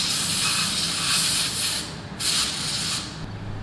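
Aerosol carburetor cleaner (CRC Clean-R-Carb) hissing as it is sprayed into a go-kart engine's carburetor to free a sticking float needle: one long burst of about two seconds, then a shorter one. A few light knocks near the end.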